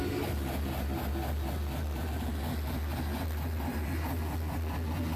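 Loud hardcore techno playing over a big club sound system, heard from inside the crowd: a heavy, steady deep bass under a fast, regular beat.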